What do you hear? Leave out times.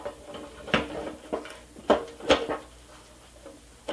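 Small screwdriver prying and scraping at the rear wheel of a 1960 Tonka toy truck, working out the dry-rotted rubber whitewall insert: scattered light scrapes and clicks.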